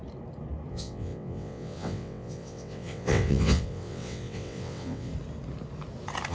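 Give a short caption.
Small Shiba Inu puppy playing with a soft sewing tape measure: scattered light rustling, mouthing and scrabbling noises.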